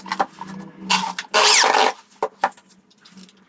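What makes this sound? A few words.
power tool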